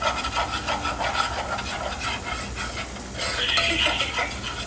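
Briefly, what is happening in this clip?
A spoon stirring and scraping around a saucepan of homemade gravy in quick repeated strokes. Beneath it is a faint sizzle from a frying pan.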